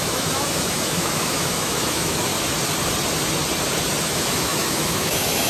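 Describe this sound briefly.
Small waterfall cascading over rock slabs: a steady rush of water.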